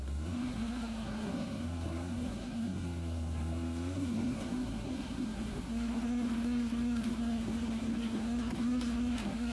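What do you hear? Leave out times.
Rock crawler buggy's engine revving under load as it climbs a steep rock wall.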